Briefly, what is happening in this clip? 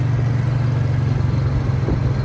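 Engine of a small off-road vehicle running steadily as it is ridden along a road. Its note drops back and picks up again a few times.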